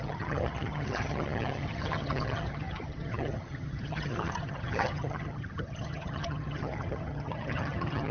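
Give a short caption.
Floodwater sloshing and swishing around a person's legs as they wade through it, in an uneven run of splashes.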